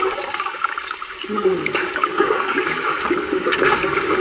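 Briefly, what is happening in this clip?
Muffled underwater water sloshing and bubbling, heard through a camera's waterproof housing, swelling and fading several times, with scattered small clicks and knocks.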